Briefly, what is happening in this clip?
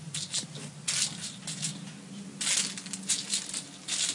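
Bedspread fabric rustling and scuffing as a kitten jumps, lands and scrambles after a toy swinging above her.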